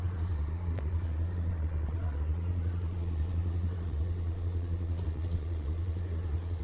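Steady low rumble of a diesel locomotive idling while its passenger train stands at the station, with no change in pitch or level.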